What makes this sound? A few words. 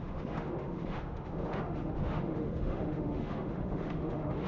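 horse hooves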